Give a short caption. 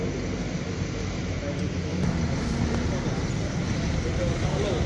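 A fire engine's engine running steadily, with people talking in the background.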